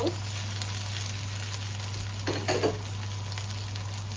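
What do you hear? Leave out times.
Onions, bell pepper and carrots sizzling in oil in a non-stick wok as fried potato pieces are dropped in and stirred with a wooden spoon.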